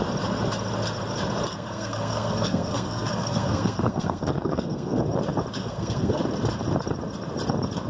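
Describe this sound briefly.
Gleaner C2 combine running in a soybean field, its engine and machinery giving a steady drone.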